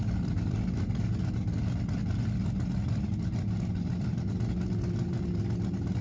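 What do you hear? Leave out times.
1980s rear-engine dragster's engine idling steadily, freshly started: a loud, even, low-pitched running sound with no revving.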